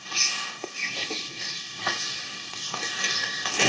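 Poultry clucking in short, scattered calls, with a few light knocks and one sharp knock right at the end.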